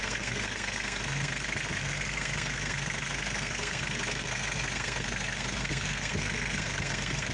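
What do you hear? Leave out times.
Mitsubishi H100's diesel engine idling steadily. The owner says its running sound became loud after the timing chain was changed.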